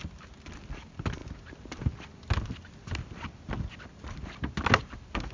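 Footsteps on an asphalt-shingle roof: a slow, uneven series of soft steps.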